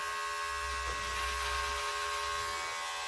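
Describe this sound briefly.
Electric hair clippers buzzing steadily as they trim a beard and the hair at the side of the head, with a few faint clicks.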